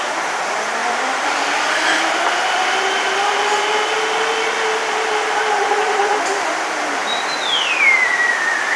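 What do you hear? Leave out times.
A zip line trolley running out along the steel cable.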